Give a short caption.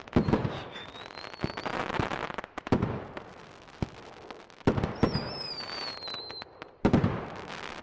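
A multi-shot fireworks cake firing.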